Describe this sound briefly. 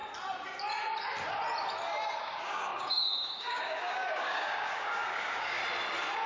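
Basketball bouncing on a hardwood gym floor during play, with voices of players and spectators echoing in a large hall.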